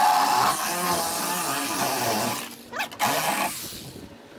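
DeWalt corded reciprocating saw (Sawzall) cutting through the rusty sheet steel of a 1960 VW Beetle's front apron. It runs hard for about two and a half seconds, breaks off briefly, runs again for about half a second, then stops.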